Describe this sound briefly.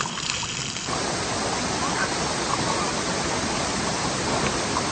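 Running water: a thin stream of falling water splashing.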